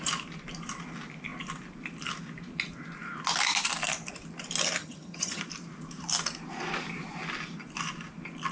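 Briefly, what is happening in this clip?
Close-up crunching and chewing of tortilla chips: a string of small crisp crackles.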